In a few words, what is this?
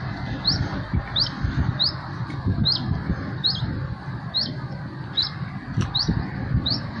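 bird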